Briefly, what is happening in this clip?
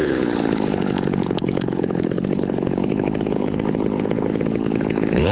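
Top-handle two-stroke chainsaw revved up and down several times.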